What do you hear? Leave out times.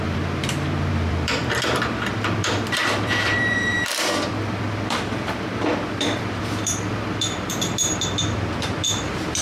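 Light metal clicks and knocks as bolts and parts are handled under a go-kart frame.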